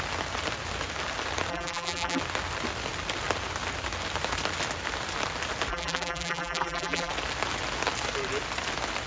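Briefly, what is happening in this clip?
A steady, even hiss with scattered sharp ticks, a few of them louder than the rest.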